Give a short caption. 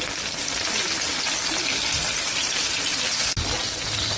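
Flour-dusted shark pieces frying in hot oil in a steel pot.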